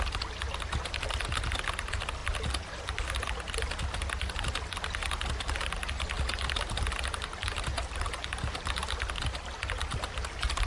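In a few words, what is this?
keyboard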